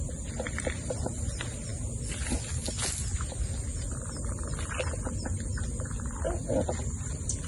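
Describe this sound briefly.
Outdoor field ambience: a steady low rumble of wind or handling on the microphone under a faint, steady high-pitched insect drone.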